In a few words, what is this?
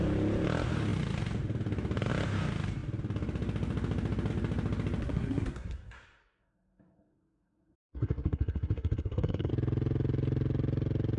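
ATV exhaust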